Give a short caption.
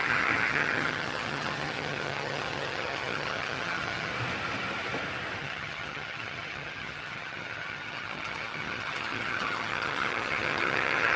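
OO gauge model trains running on the track: a steady whir of small locomotive motors and wheels on rail.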